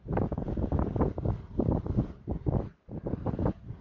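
A spoon stirring and scraping thick onion-tomato masala in a steel pan close to the microphone. It comes as rough, irregular scraping and knocking in two bursts, with a short break about three seconds in.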